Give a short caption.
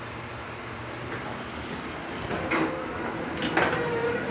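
Traction elevator car with a steady hum.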